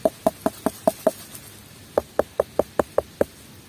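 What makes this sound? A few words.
pumpkin knocking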